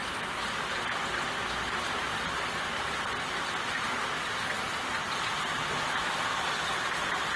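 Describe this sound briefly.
Steady rain.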